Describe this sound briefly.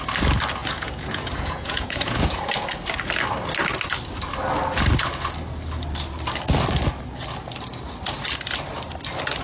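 Irregular clicks, taps and rustling from canaries moving about in a wire cage.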